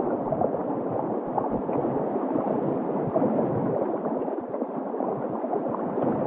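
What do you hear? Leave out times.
Muffled underwater water ambience: a steady, dull bubbling wash with faint crackle and no high end.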